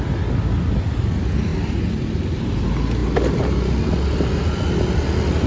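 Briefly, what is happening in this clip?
Steady low rumble of a vehicle on the move through city traffic: engine, tyre and wind noise, with faint rising and falling engine notes from other traffic.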